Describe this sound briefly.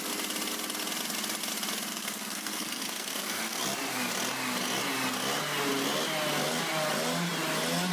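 Comer K-80 80cc two-stroke kart engine running on the stand just after starting.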